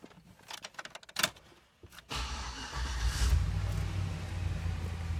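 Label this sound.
truck engine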